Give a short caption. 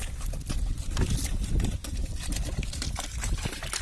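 Wet handling sounds of fish being picked from a cast net in shallow water and mud: irregular small splashes, drips and clicks, with a steady low rumble underneath.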